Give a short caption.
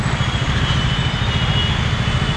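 Busy city road traffic at a junction: a steady low rumble of idling and passing engines, with a few faint short horn beeps now and then.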